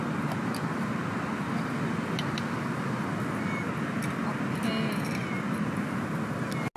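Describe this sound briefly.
Steady low background rumble with a few faint light clicks and taps.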